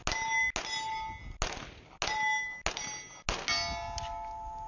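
Pistol shots at steel targets: six shots in quick succession over about three seconds, most followed by the short ring of a struck steel plate. After the last shot, the plate rings on in several tones.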